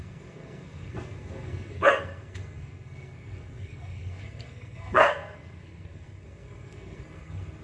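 A dog barking twice, single short barks about three seconds apart, over a low steady hum.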